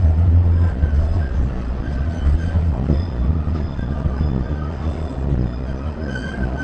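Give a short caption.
Freight train of covered hopper cars rolling steadily through a level crossing: a continuous rumble of wheels on rail.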